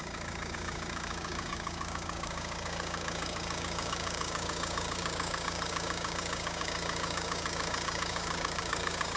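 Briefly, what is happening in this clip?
Opel Z17DTH 1.7 four-cylinder turbodiesel idling steadily with diesel clatter, heard up close with the bonnet open.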